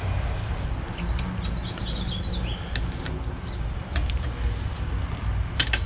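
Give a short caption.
Scattered light clicks and taps of exhaust hardware being handled as a mounting strap is fitted, with birds chirping in the background over a low steady hum.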